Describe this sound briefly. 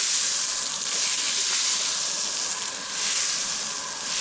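Butter sizzling and foaming in a hot frying pan.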